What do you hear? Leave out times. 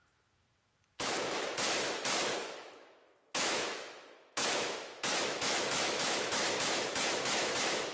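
An M1A rifle in .308 fired about twenty times in semi-automatic.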